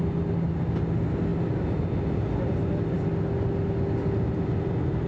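Steady cabin noise of a jet airliner in flight, heard from a seat over the wing: engine and airflow rumble. A low hum fades out about a second in, and a higher steady hum holds above it.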